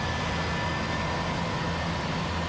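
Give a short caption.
Column of tracked armoured vehicles, K21 infantry fighting vehicles and K2 tanks, driving past with their heavy diesel engines running: a steady low rumble with a high whine held throughout.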